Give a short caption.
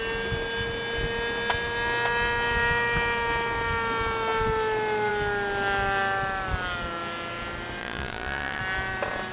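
Seamaster RC float plane's small engine screaming at high revs in flight.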